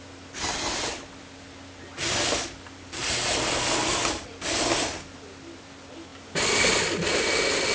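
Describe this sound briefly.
Small electric gear motors and plastic gears of a remote-controlled Lego Technic vehicle whirring as it drives. It runs in short start-stop bursts with quiet gaps.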